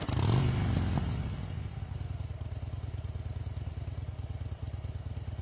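Motorcycle engine revved once about half a second in, then idling with a steady low throb.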